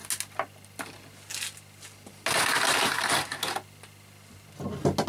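Plastic screwdriver tray and screwdrivers being handled: a few sharp clicks and rattles, then a longer rustling scrape in the middle, and more clicks near the end.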